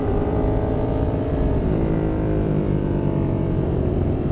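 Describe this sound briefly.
Motorcycle engine running while riding.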